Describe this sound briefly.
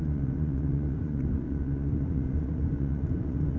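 Aircraft cabin noise during descent to landing: a loud, even rush of engine and airflow noise with a steady low hum through it.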